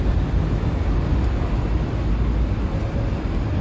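Steady hiss and rumble of a cartridge gas burner's flame heating a metal basin of water from below.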